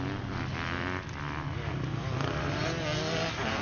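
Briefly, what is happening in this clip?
Pit bike engine ridden hard, its pitch climbing and dropping again and again as the throttle is opened and shut through the turns and gears.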